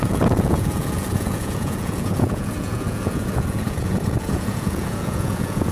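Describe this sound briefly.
Convoy of vintage two-stroke Vespa-style scooters riding together, a steady mix of engine noise and wind and road rush.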